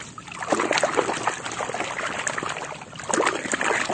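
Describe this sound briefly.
Muddy water splashing and sloshing in a plastic basin as a plastic toy car is swished and scrubbed by hand under the surface, with many small quick splashes.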